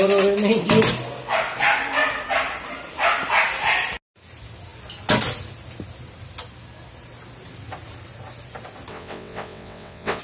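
Recurve bow shot about half a second in: a single sharp snap of the string on release, over short pitched calls repeating in the background. After a sudden drop-out about three and a half seconds in, the sound is much quieter, with one more sharp click about a second later and a few light ticks of bow handling.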